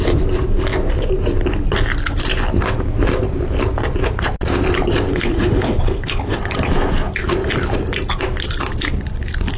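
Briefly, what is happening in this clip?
Close-miked eating by hand: wet chewing, lip smacks and mouth clicks as rice and oily curry are eaten, with squelching as fingers mix rice into the gravy.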